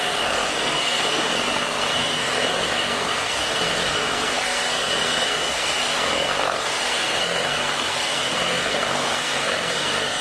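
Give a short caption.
Electric hand mixer running at a steady speed with a high, even motor whine, its beaters whisking melted chocolate into whipped cream.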